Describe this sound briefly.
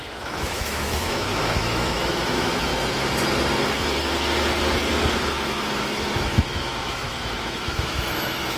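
Renault R312 city bus heard from inside the passenger cabin.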